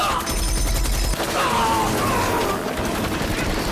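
Sustained rapid machine-gun fire from the helicopter, with bullets striking the wall. Several falling whines, like ricochets, cut through the fire.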